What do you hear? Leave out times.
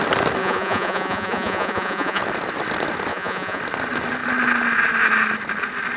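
Wind rushing and buffeting over the microphone of a camera on a moving trike, a steady hiss with the engine faint underneath.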